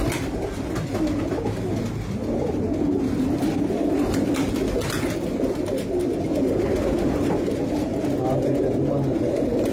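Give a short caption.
A flock of domestic pigeons cooing together: a dense, steady chorus of many overlapping coos.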